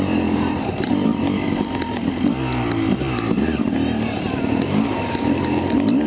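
Yamaha YZ250 two-stroke dirt bike engine being ridden, its pitch rising and falling again and again as the throttle is worked.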